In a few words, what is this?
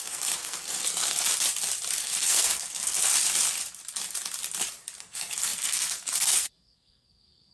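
crinkling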